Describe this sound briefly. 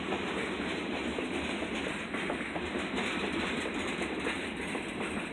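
A freight train's cars rolling past at close range: a steady rumble of steel wheels on rail, with repeated clicking as the wheels pass over the track.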